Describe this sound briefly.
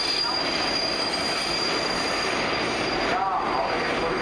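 R142 subway train running around the tight City Hall loop curve, its wheels squealing against the rail: a steady high squeal over the running rumble of the car.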